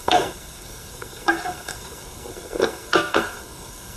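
A slotted wooden spoon knocking against a glass pie plate while ground beef and onion are pressed flat in it: about five separate knocks, one with a short glassy ring.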